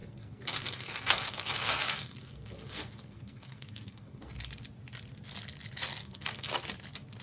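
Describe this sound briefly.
A trading-card pack wrapper being torn open.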